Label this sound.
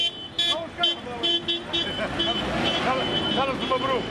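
car horn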